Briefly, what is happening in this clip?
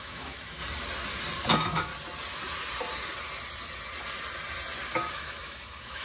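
Pea sprouts and their sauce sizzling in a hot stainless-steel wok while a wooden spatula scrapes and knocks against the pan.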